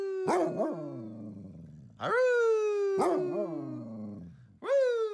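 Basset hound howling: a run of long, drawn-out howls, each starting sharply and then sliding slowly down in pitch.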